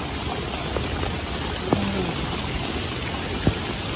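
Steady rush of water from a flooded, fast-running creek, with a few short knocks.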